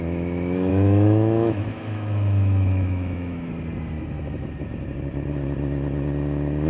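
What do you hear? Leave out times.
Kawasaki Z900's inline-four engine through a LeoVince LV10 Carbon slip-on exhaust while riding. The engine pitch climbs repeatedly under acceleration and breaks off sharply at the gear changes, dropping between pulls.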